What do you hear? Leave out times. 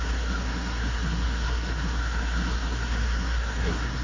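A steady machine hum: a low drone with a few constant tones over a hiss, at an even level, with a few faint light knocks.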